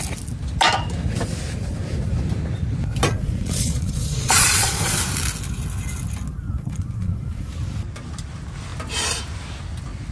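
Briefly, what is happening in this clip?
Camp cookware and utensils being handled: scattered clinks, taps and knocks.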